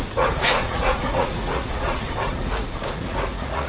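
A bulldog breathing noisily, a run of short breaths about two a second.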